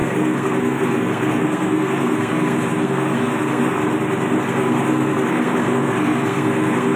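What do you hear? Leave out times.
JG350 forage chopper (cacah rumput machine) driven by its small 5.5 hp engine, running steadily under load while stalks are fed in and cut, with occasional crackling of stalks going through the blades.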